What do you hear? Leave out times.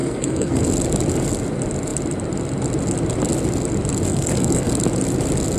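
Steady road and engine noise inside a car's cabin while it drives along a highway, with a faint steady high whine.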